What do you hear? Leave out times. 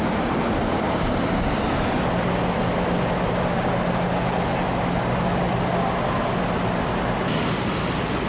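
Steady low rumble of idling engines around a berthed car ferry.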